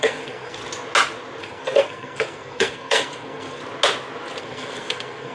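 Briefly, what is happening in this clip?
Plastic spoon clacking and scraping against a plastic colander as freshly drained bow-tie pasta is tossed: a string of about eight sharp clacks over a steady background hum.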